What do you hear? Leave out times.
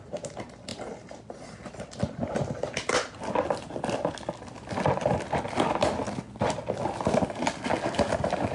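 Plastic shrink-wrap on a trading-card blaster box crinkling and tearing as it is unwrapped by hand, with irregular crackles and light taps.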